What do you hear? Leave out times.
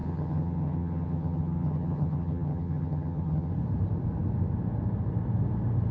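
Car driving: a steady engine hum with tyre and road noise.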